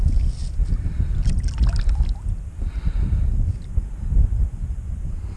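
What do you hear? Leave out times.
Wind rumbling on the microphone as a low, uneven buffeting, with a few light clicks and knocks.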